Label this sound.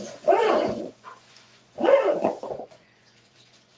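dog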